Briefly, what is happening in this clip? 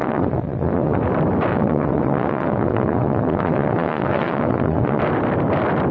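Wind rushing over the microphone of a camera mounted on a moving car.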